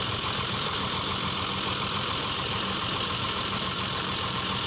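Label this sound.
tractor engine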